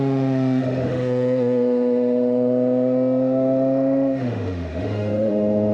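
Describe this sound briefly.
2023 Triumph Trident 660's inline three-cylinder engine through an SC Project aftermarket exhaust, under way: the engine note climbs under throttle and drops back at each gear change, several times over.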